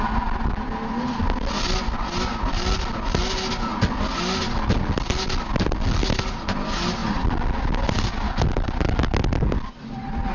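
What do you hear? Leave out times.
BMW M3 drift car heard from inside the cabin while being driven hard: the engine revs up and drops back again and again as the throttle is worked, with brief lifts off the throttle, over loud tyre skidding noise.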